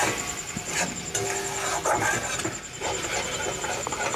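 Flat metal spatula scraping and stirring a thick spice paste around a kadai, in irregular strokes, the clearest near the start and about one and two seconds in.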